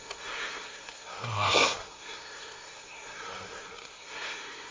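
A man breathing heavily close to the microphone, with hissing, sniffing breaths every second or so. About one and a half seconds in comes a louder breathy 'oh' that ends in a hissing exhale.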